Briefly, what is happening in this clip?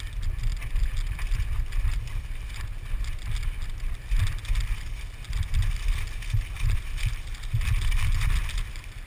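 Mountain bike riding fast down rough dirt singletrack, heard through wind rumble on the camera's microphone, with the rattle and knocks of the bike over the ground.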